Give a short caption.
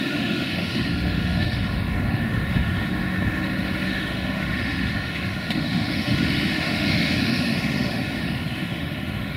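A diesel railway engine running steadily: a constant rumble with several steady tones above it.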